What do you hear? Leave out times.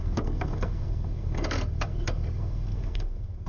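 A car engine running steadily.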